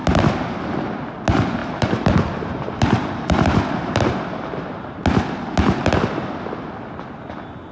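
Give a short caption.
Aerial fireworks going off in rapid succession.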